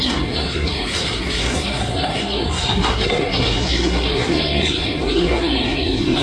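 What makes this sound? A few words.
bird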